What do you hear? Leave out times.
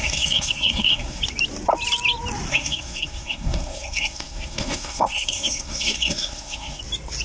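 A brood of young chicks peeping continuously in short, high chirps, with a few sharp taps now and then.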